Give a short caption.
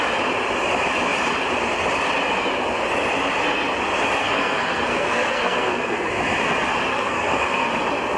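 Passenger coaches of a long train rolling past on the track.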